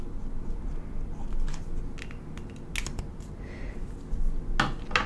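Small clicks and rustles of a crochet hook and lace yarn being handled while working a chain, with a couple of brief, louder rustles near the end.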